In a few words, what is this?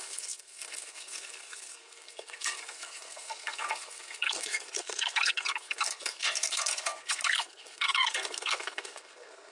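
cleaning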